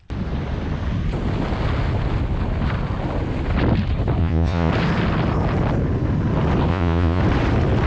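Loud wind rushing over the microphone of a camera on a moving scooter. It cuts in suddenly just under half a second in and stops abruptly near the end.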